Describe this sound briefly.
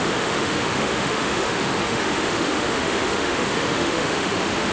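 Mountain torrent rushing over boulders: a steady, loud wash of white water that does not change.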